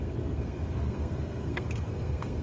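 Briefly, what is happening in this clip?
Steady low rumble of an idling diesel truck engine.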